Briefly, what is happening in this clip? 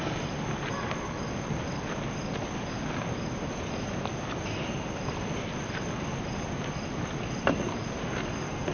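Steady high-pitched chorus of summer insects, constant throughout, with a few faint knocks now and then.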